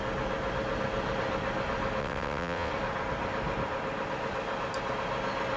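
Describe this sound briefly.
LNER class O4 2-8-0 steam locomotive No. 63601 moving slowly toward the platform: a steady rushing noise with a held tone and no distinct exhaust beats.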